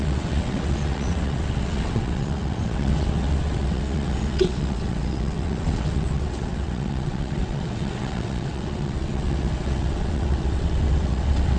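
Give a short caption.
Vehicle engine and road noise heard from inside the cabin while driving: a steady low rumble.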